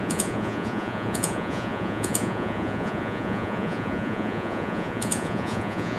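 Computer mouse clicking: about six short, sharp clicks, several in quick pairs, over a faint steady background hiss.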